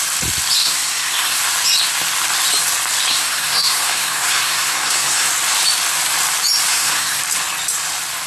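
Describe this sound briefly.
Saag leaves, tomatoes and green chillies sizzling in hot oil in a kadhai as a flat metal spatula stirs them. There is a steady frying hiss.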